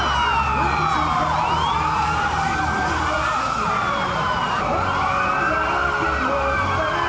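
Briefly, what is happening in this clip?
Several fire truck sirens wailing at once, their rising and falling tones overlapping out of step, over a steady low rumble.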